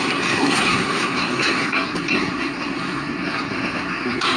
metallic fence recorded with contact mics